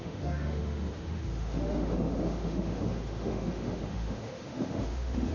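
Steady heavy rain with thunder rumbling, a long low roll that swells through the middle.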